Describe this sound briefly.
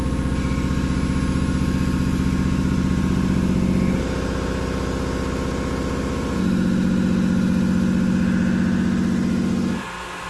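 Large inserted thread mill, almost 2 inches across with five inserts, cutting four-pitch internal threads in a 4140 steel bore: a loud, steady machining hum made of several held tones.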